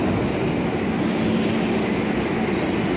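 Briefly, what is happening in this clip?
New York City Subway R62A train pulling into an underground station: a steady rumble of steel wheels on the rails with a few sharp clanks over track joints.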